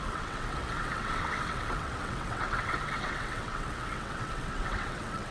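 Dog whining without a break in a high, wavering tone that rises now and then, over low wind rumble on the microphone.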